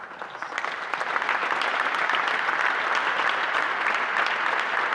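Audience applauding: many people clapping together, swelling over the first second and then holding steady.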